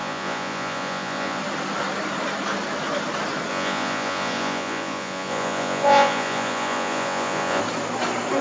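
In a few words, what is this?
truck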